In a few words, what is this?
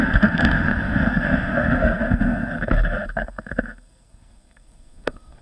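sled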